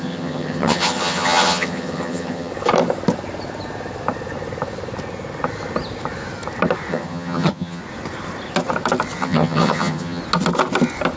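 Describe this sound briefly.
A wet cast net being picked clear of live prawns over a plastic crate.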